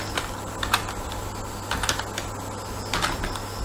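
Computer keyboard being typed on: single keystrokes at an irregular, unhurried pace, with short pauses between them.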